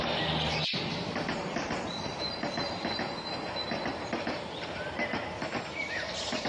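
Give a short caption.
Toy trains running on plastic track, their wheels clicking rapidly over the rail joints, getting gradually quieter as the train pulls away.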